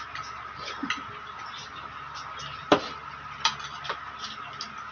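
Spoon clinking and scraping against a plate a few times, one sharp clink about three seconds in loudest. A faint steady high tone runs underneath.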